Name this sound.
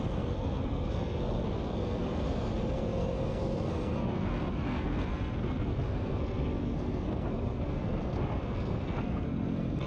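motorcycle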